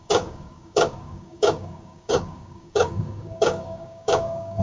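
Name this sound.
diesel heater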